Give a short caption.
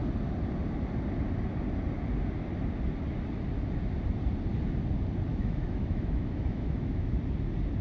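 Heavy surf breaking, heard as a steady low roar with wind rumbling on the microphone.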